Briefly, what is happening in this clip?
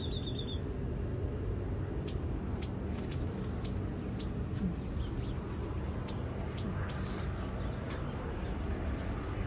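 Birds chirping.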